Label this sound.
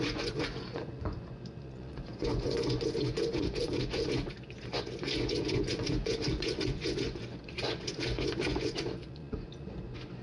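citrus juicer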